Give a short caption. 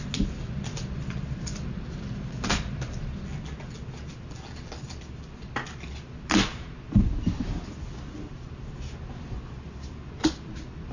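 Trading cards and packs being handled on a table: scattered sharp clicks and taps.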